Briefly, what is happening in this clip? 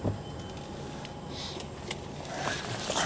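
Mercedes-Benz Actros lorry's diesel engine idling steadily, heard from inside the cab with the window down.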